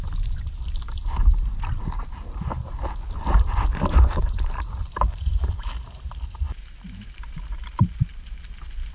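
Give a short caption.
Underwater water noise heard through a freediver's camera housing: a low rumble with watery swishing and scattered small clicks and knocks.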